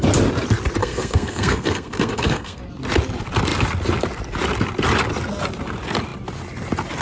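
Hot Wheels blister-carded cars clacking and rustling as a hand flips through them in a cardboard shipping case: irregular plastic clicks and card scrapes, with the sharpest knock about halfway through.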